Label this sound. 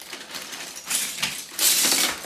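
LEGO bricks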